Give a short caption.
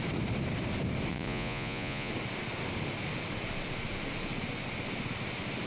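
Electromagnetic field picked up by a Lom Priezor EM receiver.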